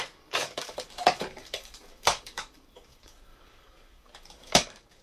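About ten irregular sharp clicks and knocks, bunched in the first three seconds with one more near the end: footsteps and small clatter on a debris-strewn floor.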